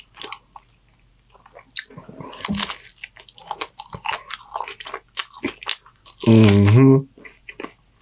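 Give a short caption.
Close-miked chewing of a mouthful of taco: wet mouth clicks and smacks all through.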